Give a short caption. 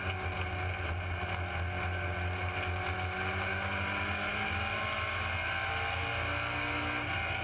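Mini stock race car's four-cylinder engine heard from inside the car at racing speed.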